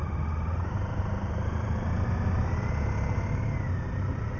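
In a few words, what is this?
motorcycle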